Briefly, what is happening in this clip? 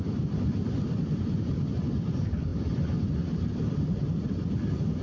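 Jet airliner heard from inside the cabin during takeoff and climb: a steady, loud low noise of the engines and rushing air.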